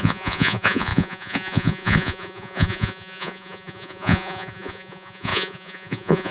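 Irregular sharp clicks and knocks as fish and netting are handled on a boat deck, with the loudest knocks about two seconds in and about four seconds in.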